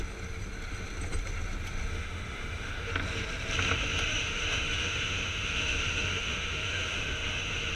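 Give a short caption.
Iceboard runners gliding fast over lake ice: a steady scraping hiss with a high ringing edge that gets softer and louder in stretches, over wind rumble on the microphone.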